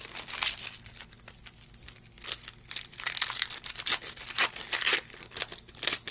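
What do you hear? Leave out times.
Foil trading-card pack wrapper crinkling and tearing as it is opened by hand, with cards riffling against each other, as a dense run of irregular crackles that comes in spells.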